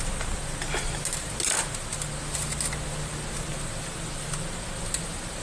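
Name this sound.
handling noise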